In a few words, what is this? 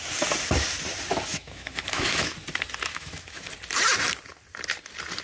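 plastic bag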